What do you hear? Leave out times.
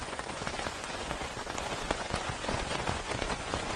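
Steady rain, a dense patter of countless small drop impacts on a surface with no let-up.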